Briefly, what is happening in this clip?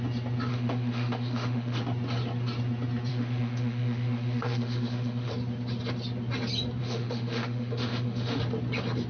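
Light bulbs being screwed into porcelain lampholders: scattered faint clicks and scrapes as the bulb bases turn in the sockets, over a steady low hum.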